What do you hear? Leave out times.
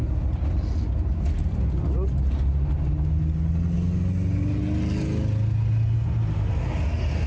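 Motorhome engine and road rumble heard from inside the cab while driving.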